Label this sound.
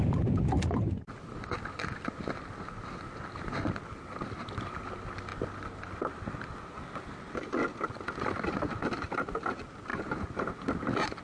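water lapping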